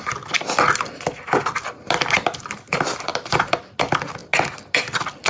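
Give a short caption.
Wire potato masher mashing ripe avocado in a stainless steel bowl.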